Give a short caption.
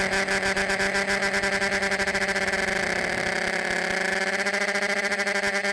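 Electric motors and propellers of a small FPV drone heard loud and close through its onboard camera.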